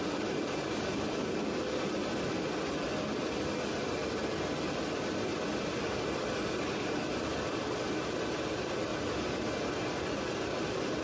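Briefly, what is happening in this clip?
FastDry automatic hand dryer running without a break, its fan blowing a steady rush of air while a hand is held under the sensor.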